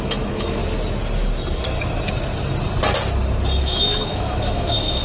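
Steady low rumble of street traffic, with a few sharp clicks and knocks, the loudest about three seconds in, as a metal spatula sets a mesh pizza pan down on a counter.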